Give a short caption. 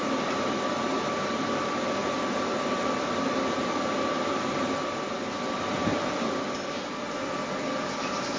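Steady whoosh of a forge's air blower with a thin motor whine.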